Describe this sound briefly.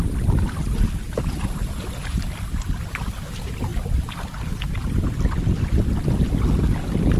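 Wind buffeting the camera microphone in an uneven low rumble, over the splash and drip of a double-bladed kayak paddle dipping into the water stroke after stroke.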